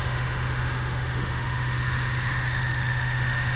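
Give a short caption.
Steady engine hum, low and unchanging in pitch, with a faint constant whine above it.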